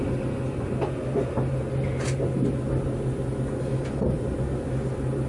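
Inside a Tobu 200 series limited-express car rolling slowly: a steady low hum with a few scattered clunks and knocks, the loudest about four seconds in.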